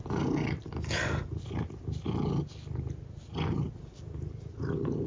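Domestic cat purring hard on a lap, the purr swelling and fading in pulses with its quick breaths. This is an excited cat under treatment whose breathing runs faster than is safe for it; it should stay under 30 to 35 breaths a minute.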